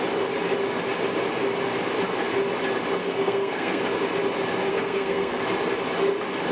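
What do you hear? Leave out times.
Metal shaper running steadily.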